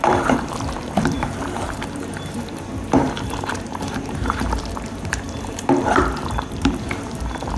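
A plastic spoon stirring chicken pieces through a thick, simmering sauce in a saucepan, with wet stirring sounds and a few sharp knocks of the spoon against the pan.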